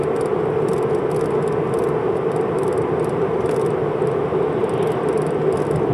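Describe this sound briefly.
Steady engine drone and road noise inside the cabin of a car driving at a constant pace.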